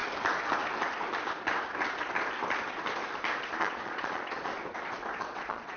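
A small audience applauding, many hands clapping at once, dying away near the end.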